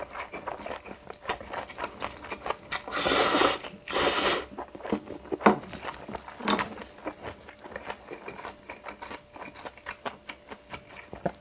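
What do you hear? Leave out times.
Close-miked eating of a mouthful of bibimbap: wet chewing and lip smacking, heard as rapid mouth clicks.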